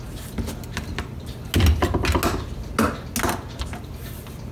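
A quick cluster of sharp clicks and knocks from work at the bench, loudest about two seconds in and again about three seconds in. A clock ticks faintly behind.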